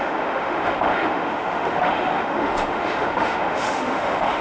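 Royal Scotsman coaches rolling slowly, their wheels knocking over rail joints about once a second, with a brief high squeal about three and a half seconds in.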